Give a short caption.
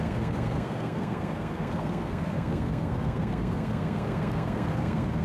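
Laden gravel carrier passing: a steady rush of its bow wave and wash with a low, even engine drone underneath, and some wind rumble on the microphone.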